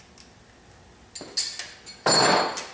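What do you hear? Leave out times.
Workshop handling noises: a couple of light knocks.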